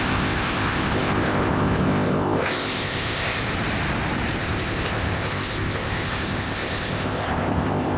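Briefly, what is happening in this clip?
Go-kart engine running at speed through a lap, heard from the driver's seat, with wind noise on the microphone.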